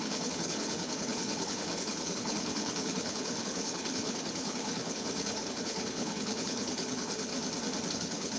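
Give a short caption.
Model Stirling-engine helicopter running steadily, its pistons, crank linkage and spinning main rotor making a continuous fast mechanical whir.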